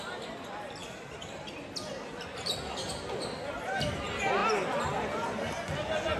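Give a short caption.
Basketball bouncing on a hardwood gym floor amid crowd chatter and shouts in a large gym.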